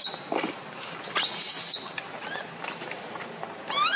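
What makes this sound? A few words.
monkey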